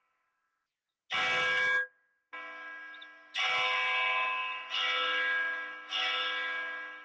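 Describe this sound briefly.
Church bell rung by hand, its clapper pulled by a chain.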